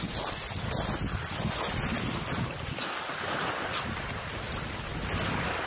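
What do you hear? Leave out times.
Wind and small waves washing onto a shingle beach, in slow swells, with pebbles crunching underfoot and scattered clicks.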